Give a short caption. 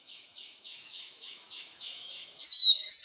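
Oriental magpie-robin singing.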